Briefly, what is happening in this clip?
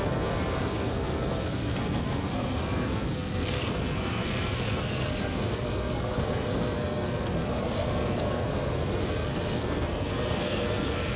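Vehicle running at steady speed on a highway, with a constant drone of engine and road noise and wind buffeting the microphone.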